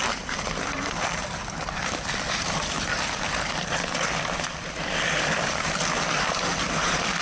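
Hockey skates scraping and carving across outdoor pond ice, swelling about two thirds of the way through, with scattered sharp clacks of sticks on the puck and ice.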